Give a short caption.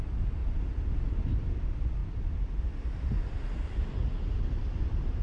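Car driving on a town road: a steady low rumble of road, engine and wind noise buffeting the microphone.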